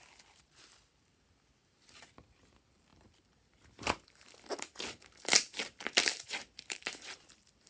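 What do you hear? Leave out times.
Glossy slime being squeezed, stretched and pressed by hand, making sticky clicking and crackling pops. The pops come in clusters separated by short pauses.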